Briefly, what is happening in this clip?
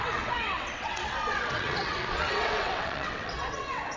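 Basketball bouncing on a hardwood gym floor during play, with voices of players and spectators echoing in the gym.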